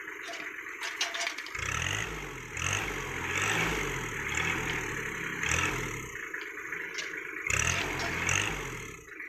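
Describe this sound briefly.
Kubota L3200 tractor's three-cylinder diesel engine running and repeatedly revving up and settling back as it drives the hydraulic crane grabber, with sharp clatter and knocks as oil palm fruit bunches are grabbed and dropped into the metal trailer.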